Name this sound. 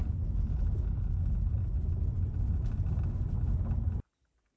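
rumble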